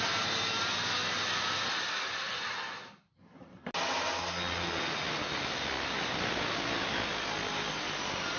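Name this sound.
circular saw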